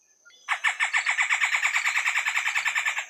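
Red-bellied woodpecker giving a fast, even run of about ten sharp notes a second, lasting about two and a half seconds and starting half a second in.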